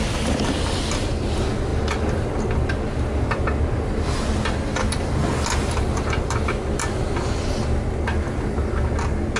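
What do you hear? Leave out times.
Scattered small clicks and light scrapes of nuts being hand-tightened onto the brass closet bolts at a toilet's base, over a steady low hum.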